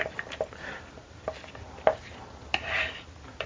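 A stir stick working epoxy resin in a plastic mixing cup, with irregular light taps and short scrapes against the cup's sides.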